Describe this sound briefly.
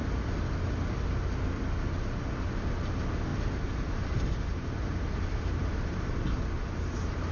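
Car cabin road noise while driving in rain: a loud hiss of rain and tyres on the wet road over a low rumble.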